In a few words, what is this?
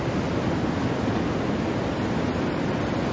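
ocean waves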